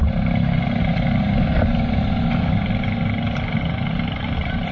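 Small engine of an outrigger boat running steadily at an even speed, with one brief knock about two seconds in.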